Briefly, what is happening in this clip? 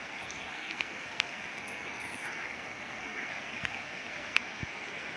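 Steady rushing of floodwater flowing across fields, with a few sharp ticks.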